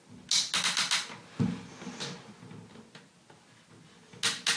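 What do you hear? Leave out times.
Two toy Miele washing machines running, with irregular clicks and knocks and several short bursts of whirring.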